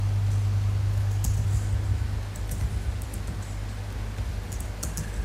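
Computer keyboard keys clicking in a few scattered keystrokes as code is typed, over a steady low hum.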